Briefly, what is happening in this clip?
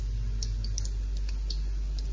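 Potato cheese balls shallow-frying in hot oil on a low flame.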